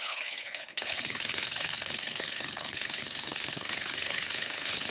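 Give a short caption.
VEVOR 1500-watt electric demolition jack hammer with a flat chisel bit, hammering into hard rock. Its motor whines up as it starts.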